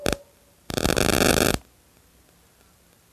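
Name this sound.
stove knob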